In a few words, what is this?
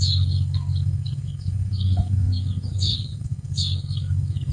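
train horn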